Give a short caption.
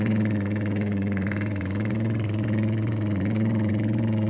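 A man's soft, sustained lip trill: his lips buzz in a rapid flutter while he hums one low, steady note. It is a breathing exercise for vibrating the lips and face.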